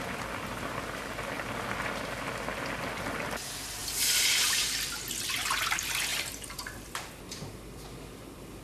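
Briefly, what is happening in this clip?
A wooden spoon stirring simmering tteokbokki sauce in a nonstick wok: wet stirring, with scattered taps and scrapes of the spoon against the pan.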